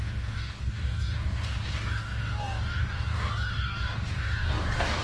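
Gulls calling: several short, thin calls scattered through, over a steady low rumble.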